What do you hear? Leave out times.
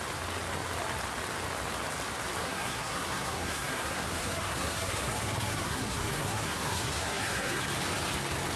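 Heavy rain pouring onto a wet street and pattering on an umbrella overhead, a steady hiss.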